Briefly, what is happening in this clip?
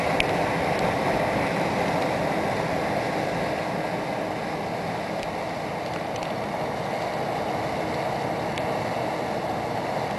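Steady rush of water churned up by the passing steamship Montrealais, a laker riding light, with her machinery running beneath it. Faint scattered ticks sound now and then.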